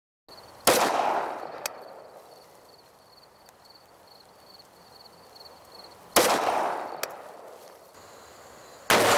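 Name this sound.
rifle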